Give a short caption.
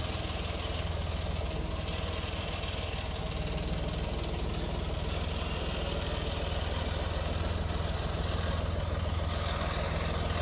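John Deere farm tractor's engine running steadily as the tractor lifts and carries off a load of lumber.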